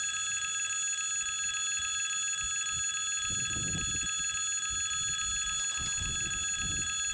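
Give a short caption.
Railway level crossing warning bell ringing continuously as its red lights flash for an approaching train, a steady bright ring that starts abruptly and holds unchanged. A few brief low rumbles sound underneath.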